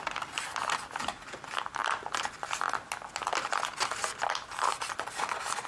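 Sheet of kami origami paper crinkling in many short, irregular crackles as one hand presses and shapes its folded pleats.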